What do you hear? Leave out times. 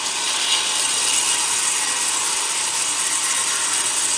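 Log band saw mill ripping a coconut log lengthwise.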